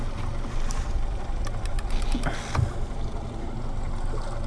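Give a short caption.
Steady low hum of a motor on a small fishing boat.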